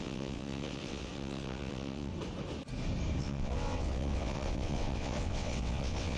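Moving passenger train heard from its open doorway: a continuous rumble and rattle of the wheels and carriage, first while crossing a steel river bridge. After a cut about two and a half seconds in it is louder and deeper, and a short horn sounds faintly about a second later.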